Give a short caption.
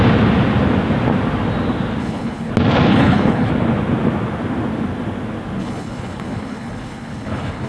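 Aerial firework shells bursting.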